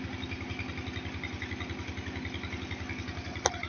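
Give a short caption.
A small engine running steadily, faint.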